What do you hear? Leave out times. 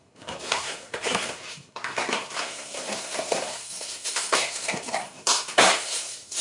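Cardboard packaging and a plastic bag being handled as a toaster is unboxed.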